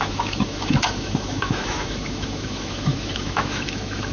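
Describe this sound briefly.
Beagle eating from a DogIt Go-Slow anti-gulping bowl.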